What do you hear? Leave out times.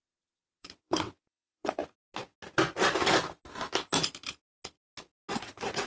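A yellow plastic padded mailer being handled and torn open.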